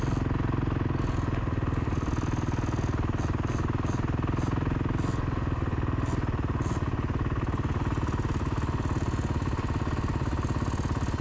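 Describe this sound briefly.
Dirt bike engine running steadily at an even pace, with no big revs.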